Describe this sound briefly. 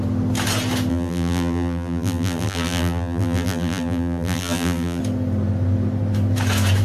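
Singing bowls ringing with several steady overlapping tones.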